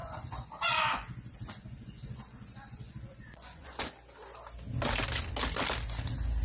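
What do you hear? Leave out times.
Chickens clucking around a rural yard over a steady high-pitched drone.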